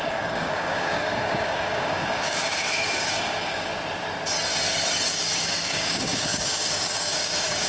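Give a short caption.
Class 60 diesel locomotive running as it slowly hauls a loaded train of hopper wagons round curves, with a steady engine hum.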